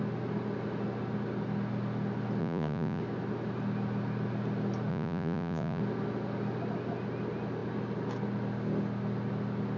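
Steady low mechanical hum with a faint hiss over it, and a few faint light clicks scattered through.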